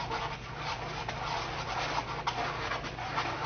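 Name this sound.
paintbrush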